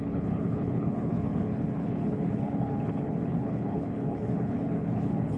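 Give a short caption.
Steady mechanical hum with a constant low tone running through it, unchanging throughout.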